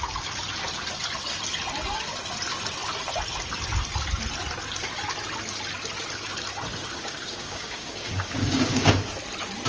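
Steady trickle of water from a koi pond, with a brief louder low sound about eight seconds in.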